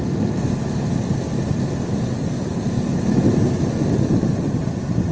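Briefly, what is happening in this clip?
A small vehicle's engine running steadily at riding speed, its pitch shifting a little, mixed with wind rumble on the microphone.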